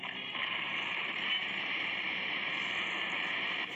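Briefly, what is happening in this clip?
Steady hiss from an old film's soundtrack playing through a television speaker.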